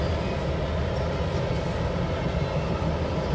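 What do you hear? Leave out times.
Norfolk Southern double-stack intermodal freight cars rolling steadily across a grade crossing: a continuous rumble of wheels on rail, heard through the windshield of a car stopped at the gates.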